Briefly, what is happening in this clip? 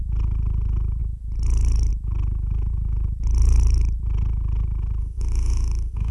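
Domestic cat purring, a continuous low rumble that swells and eases in a regular rhythm with its breathing.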